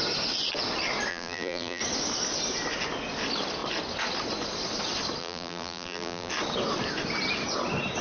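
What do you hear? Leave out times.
Birds singing and calling throughout, with many short chirps and fast trills, over faint outdoor background noise. A few sharp soft knocks are scattered through it.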